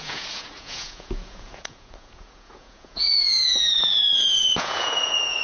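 Firework fuse hissing as it burns, then about three seconds in a loud whistle that slowly falls in pitch, with a sharp bang partway through while the whistle carries on a moment longer.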